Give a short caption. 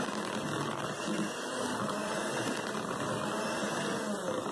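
Electric hand mixer running at low speed, its twin beaters whisking a runny mix of cream, condensed milk and mango puree. A steady motor whir with a hum whose pitch wanders slightly.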